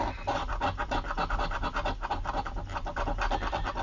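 A coin scraping the coating off a scratch-off lottery ticket in rapid, repeated strokes as the winning numbers are uncovered.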